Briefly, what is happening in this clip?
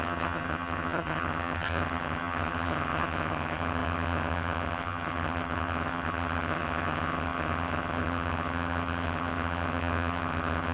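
Heavy diesel engine running steadily with a low, even hum.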